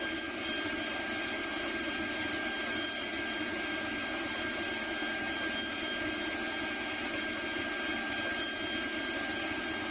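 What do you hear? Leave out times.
CNC router spindle running steadily with a constant high whine as its small end mill cuts Delrin, throwing out plastic chips.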